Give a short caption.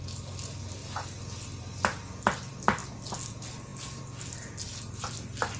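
Wooden spoon stirring ring macaroni through a thick cheese-and-tomato cream sauce in a skillet, with soft wet squishing and about six sharp knocks of the spoon against the pan in two groups of three. A steady low hum runs underneath.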